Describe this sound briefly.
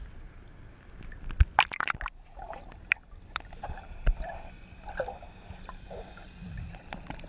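Small sea waves sloshing and gurgling around a camera held at the water's surface.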